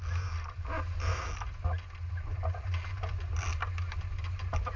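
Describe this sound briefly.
Wind buffeting the onboard camera's microphone as a steady low rumble, with waves and spray splashing and knocking against a Laser Vago dinghy's hull as it sails fast through rough, gusty water.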